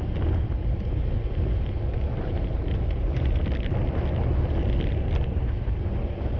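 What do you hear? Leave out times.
Wind buffeting the microphone of a handlebar-mounted camera on a road bike riding at speed.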